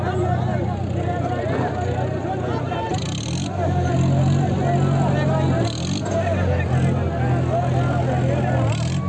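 Tractor engine running at steady revs, growing louder from about three and a half seconds in, with many people talking and shouting over it.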